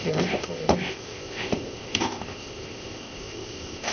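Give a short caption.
Spatula stirring a simmering cream sauce in a non-stick frying pan.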